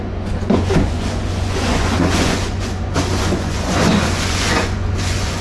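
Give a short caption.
Plastic packaging crinkling and rustling as it is pulled about inside a cardboard box, in irregular swells, with a few sharp knocks of the box.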